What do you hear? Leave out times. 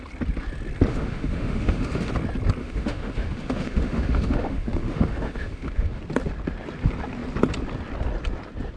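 Mountain bike riding fast down a dry, rocky dirt trail: tyres rolling over dirt and rocks, frequent clicks and rattles from the bike over the bumps, with several louder knocks, over a steady rumble of wind on the microphone.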